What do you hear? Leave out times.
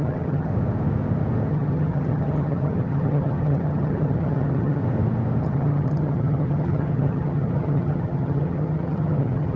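Steady running noise of a vehicle cruising on a highway: a constant low engine hum mixed with tyre and wind rush.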